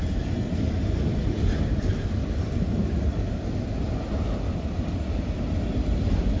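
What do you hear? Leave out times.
Freight train of autorack cars rolling past close by: a steady low rumble of steel wheels on the rails.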